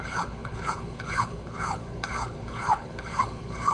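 Small flat needle file rasping across the briar bowl of a Dunhill 305 pipe in short, even strokes, about two a second, each stroke with a faint falling squeak. The file is smoothing away a ridge on the bowl left by a crack repair.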